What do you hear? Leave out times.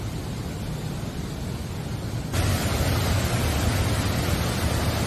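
Mountain stream rushing over rocks and small cascades.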